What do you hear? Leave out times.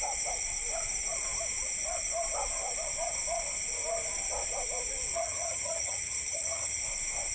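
Night insect chorus of crickets and cicadas: a steady, high-pitched, many-layered trilling.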